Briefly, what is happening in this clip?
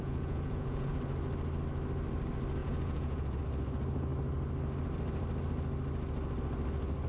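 Helicopter turbine/piston engine and main rotor running steadily, heard from inside the cabin as a constant low, humming drone.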